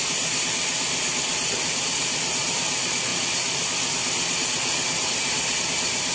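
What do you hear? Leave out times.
Sawmill band saw ripping a teak log on its carriage: a loud, steady, hissing noise of the running blade cutting through the wood.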